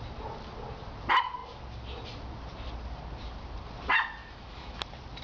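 English bulldog puppies barking: two short, high-pitched barks about three seconds apart, over a steady low rumble.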